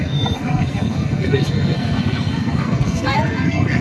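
Outdoor background sound: a steady low rumble like distant traffic, with faint voices of people around and a brief wavering high-pitched voice about three seconds in.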